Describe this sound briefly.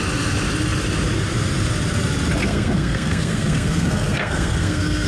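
Diesel engines of a PC200 excavator and Mitsubishi Colt Diesel dump trucks running steadily.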